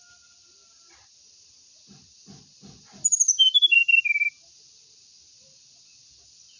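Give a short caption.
Brown-chested jungle flycatcher singing.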